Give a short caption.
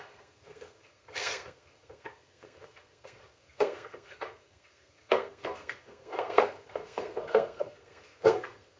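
Hand wrenches working the bolt that holds a Craftsman snow thrower's discharge chute: irregular clicks, clanks and rattles of metal tools against the machine's plastic and metal parts. One sharp knock.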